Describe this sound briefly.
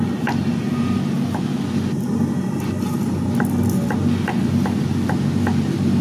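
Knife slicing garlic cloves on a wooden chopping board: a run of quick, sharp taps, over a steady low hum.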